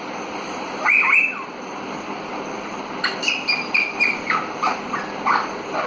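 Young Alexandrine parakeet calling: one louder gliding call about half a second in, then a string of short, high chirps and whistles.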